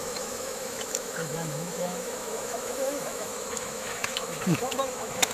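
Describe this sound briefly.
Bees buzzing steadily around their nest exposed in a cut-open hollow tree trunk, a faint, even swarm hum with a few small clicks.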